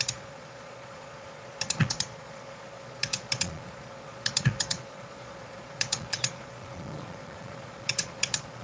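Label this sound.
computer mouse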